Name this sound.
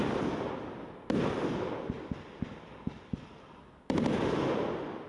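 firework cake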